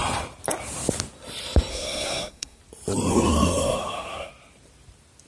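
A man's breathy sighs, the longest about two and a half seconds in, with a few sharp clicks and taps between them.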